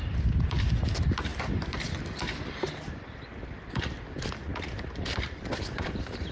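Basketball being dribbled: sharp bounces about every half second, pausing for about a second midway.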